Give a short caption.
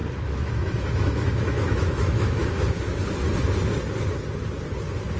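Herzog ballast hopper cars of a freight train rolling past: a steady rumble of steel wheels on the rails, with a continuous rapid clatter of wheels over rail joints that swells and fades slightly as the cars go by.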